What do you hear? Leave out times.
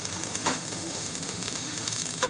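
Stick (electrode) arc welding on a steel truck axle housing: the arc's steady crackle.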